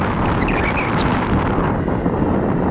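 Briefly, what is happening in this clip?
Wind buffeting the microphone: a loud, steady rumbling rush.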